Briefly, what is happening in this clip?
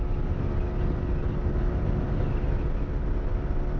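Suzuki 125 motorcycle engine running steadily while riding along the road, its pitch shifting a little now and then with the throttle, over a steady rush of wind noise.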